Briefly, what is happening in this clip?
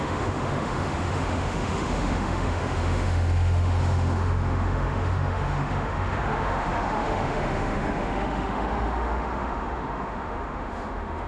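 Road traffic on a street: a continuous low rumble of tyre and engine noise, swelling several times as cars pass close by.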